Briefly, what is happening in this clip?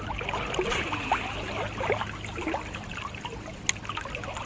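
River current running and trickling close by.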